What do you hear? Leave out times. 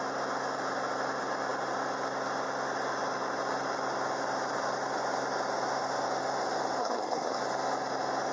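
Cirrus SR22's piston engine and propeller droning steadily as heard inside the cabin in flight, during a climb.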